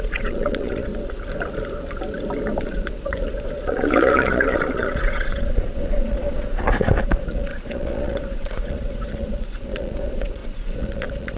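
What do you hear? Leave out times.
Underwater sound through a GoPro Hero 3's waterproof housing: muffled, gurgling water movement over a steady low hum.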